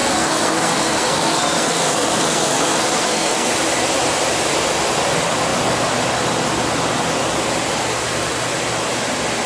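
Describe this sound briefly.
Water-damage drying equipment, axial air movers and other blower units, running together: a steady rushing of fan air with a faint hum under it.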